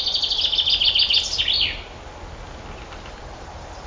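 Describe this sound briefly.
Birds singing.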